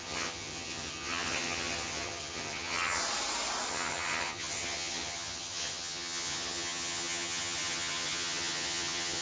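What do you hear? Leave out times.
Carpet extraction cleaner running with a steady hissing rush, with a few brief louder bursts.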